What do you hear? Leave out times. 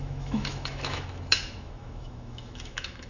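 A scatter of small, sharp clicks and ticks from wire and diode leads being handled and pressed against a connection inside a motorcycle's chrome headlight shell.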